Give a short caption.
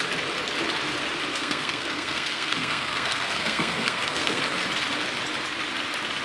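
Hornby OO gauge model of the Coronation class locomotive Sir William Stanier running along the track with its carriages: a steady whirring rush of the motor and wheels on the rails.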